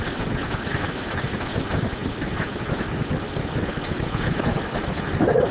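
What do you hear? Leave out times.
Classroom background noise.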